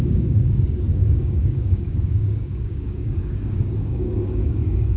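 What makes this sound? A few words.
rumble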